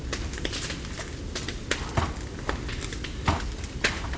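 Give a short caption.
A burning smoke shed crackling and popping: irregular sharp cracks, a few of them louder than the rest, over a steady low rumble of the fire.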